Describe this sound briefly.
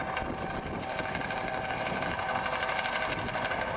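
A US Coast Guard MH-65 Dolphin helicopter hovering and manoeuvring, its twin turbines giving a steady whine over the rotor noise.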